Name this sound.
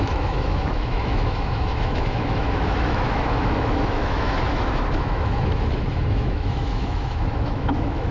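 traffic noise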